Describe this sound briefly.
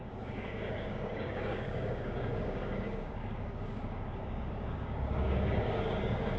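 Inside a semi-truck cab with the diesel idling, the power windows motor down in two runs.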